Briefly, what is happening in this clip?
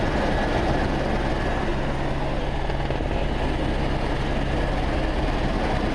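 Eurocopter Écureuil turbine helicopter in cruise, heard from inside the cockpit: a steady low rotor and engine drone with a thin high turbine whine over it.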